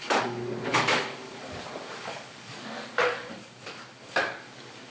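A few sharp knocks and clicks at uneven intervals over faint room noise. The loudest is a quick double knock about a second in, and two single knocks follow a second or so apart.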